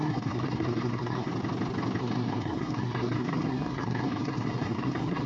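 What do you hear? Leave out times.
Custom-built Land Rover Defender's engine idling steadily.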